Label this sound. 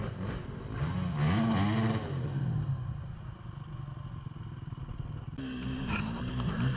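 dirt bike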